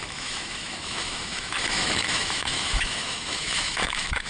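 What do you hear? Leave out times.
Seawater sloshing and splashing over a wrist-mounted GoPro in the surf, a loud uneven churn with many sharp splashes.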